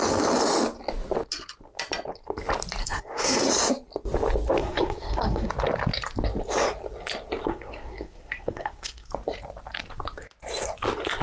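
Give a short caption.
Close-miked eating of creamy shrimp spaghetti.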